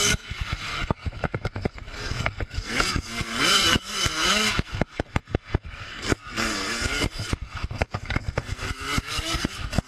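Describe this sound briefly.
Motocross bike engine heard from on board while riding a dirt track, its pitch repeatedly climbing under throttle and dropping back as the rider shifts and brakes for corners, with rattling from the bike over rough ground.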